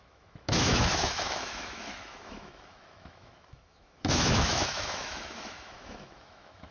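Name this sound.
barrel explosion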